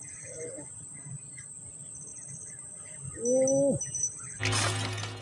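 Steady high-pitched insect drone with a pulsing trill repeating every second or two. A short shout comes about three seconds in. About four seconds in, a sudden loud burst of crackly noise with a low hum cuts across everything, an intro transition effect.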